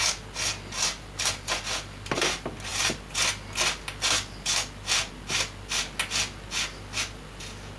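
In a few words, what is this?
bottom bracket cup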